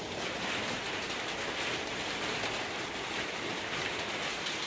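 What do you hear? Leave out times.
Hail and heavy rain falling on corrugated tin roofs: a steady, dense rattle of many small impacts.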